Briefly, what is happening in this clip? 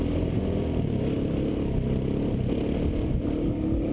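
Off-road dirt bike engine running steadily under way on a rough trail, its pitch rising and falling with the throttle.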